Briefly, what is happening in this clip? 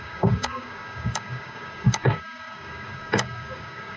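Computer mouse button clicking as counters are dragged across the screen.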